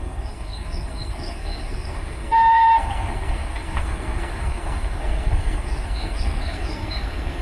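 A locomotive whistle sounds once, short and high-pitched, about two and a half seconds in, over the faint low rumble of an approaching train. Small birds chirp faintly.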